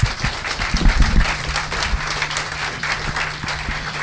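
Audience applauding: many hands clapping, loudest early on and easing off gradually, with a few low thumps in the first second and a half.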